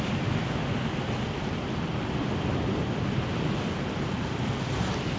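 Sea washing against a rocky shore, with wind buffeting the microphone: a steady rushing noise with a low rumble.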